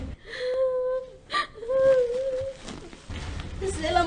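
A woman whimpering and crying in two drawn-out, wavering wails, each about a second long, with a short sharp sob-like sound between them.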